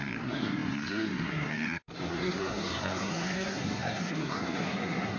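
Several motocross bikes racing, their engines revving up and falling off in overlapping, rising and falling tones. The sound cuts out for a split second about two seconds in.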